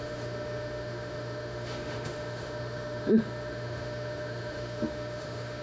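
Steady electrical hum made of several constant tones. About halfway through, one short low sound that rises and falls in pitch, like a brief voice murmur.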